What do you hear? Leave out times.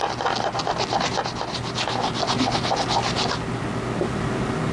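A wool dauber rubbing black penetrating leather dye onto a smooth leather handbag panel.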